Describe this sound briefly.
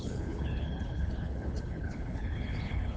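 Outdoor ambience: a low, steady rumble of wind on the microphone, with small birds chirping and whistling faintly.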